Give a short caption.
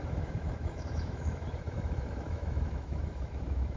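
A vehicle driving.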